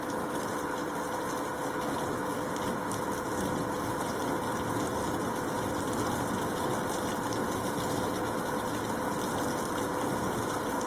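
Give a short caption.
A steady machine-like hum with a constant hiss, unchanging throughout.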